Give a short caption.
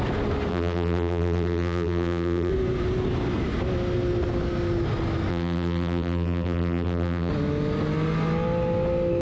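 Car engine running hard on a race track.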